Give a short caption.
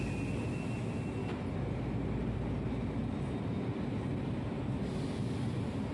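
Manila LRT Line 1 light-rail train running: a steady rumble of the car on the rails.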